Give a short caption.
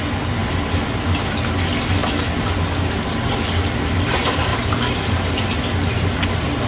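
Hot pot broth bubbling and simmering in a metal nabe pot.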